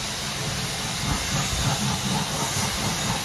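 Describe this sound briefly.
Steam locomotive No. 29 standing in the yard, giving off a loud, steady hiss of escaping steam.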